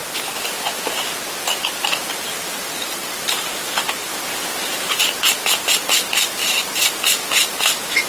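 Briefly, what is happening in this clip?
Knurled screw cap of a nickel-plated brass rifle oil bottle being turned by hand on its threads: a few faint scrapes.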